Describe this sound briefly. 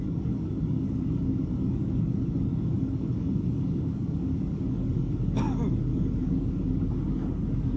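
Steady low rumble of jet engines and airflow inside an airliner cabin.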